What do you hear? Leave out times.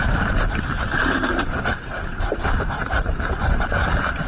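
Wind buffeting the microphone over the steady noise of a small boat on choppy water.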